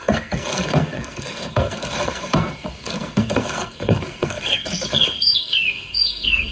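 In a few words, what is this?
stirring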